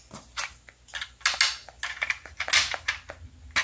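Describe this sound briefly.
LEGO bricks being handled and pressed together: a string of small, irregular plastic clicks and clatters, a few of them sharper than the rest.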